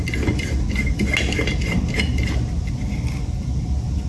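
Light clicks and scraping of a plastic LED bulb being screwed into a screw-type lamp holder: a handful of small ticks, the sharpest about one and a half seconds in, then quieter handling.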